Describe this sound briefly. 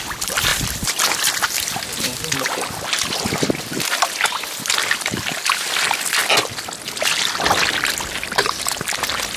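Wading and groping in the shallow muddy water of a rice paddy: irregular sloshing and small splashes.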